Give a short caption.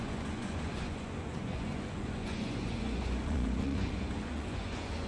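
Three-bladed ceiling fan running at speed.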